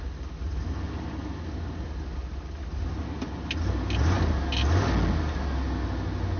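1988 Chevy K2500 pickup's gasoline engine running at idle, just started after sitting for about four months, heard from inside the cab. It swells twice, about four and five seconds in, as the engine is revved briefly.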